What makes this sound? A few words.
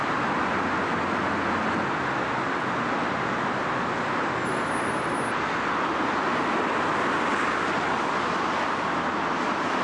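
tram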